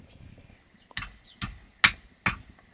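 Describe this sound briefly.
A series of sharp, irregular clicks and clinks from kitchen utensils and dishes being handled.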